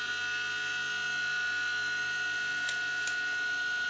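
Standard, unmodified 2 hp electric motor running unloaded off an inverter: a steady high-pitched whine over a low hum, growing slightly louder about a second in.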